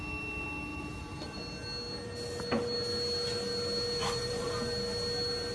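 Steady workshop machinery hum and hiss with thin, even whining tones; a new steady whine sets in about two and a half seconds in with a light knock.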